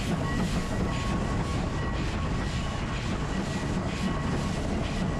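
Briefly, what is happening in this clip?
Heisler geared steam locomotive running, heard from beneath the engine.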